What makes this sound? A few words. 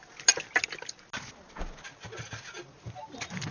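tap water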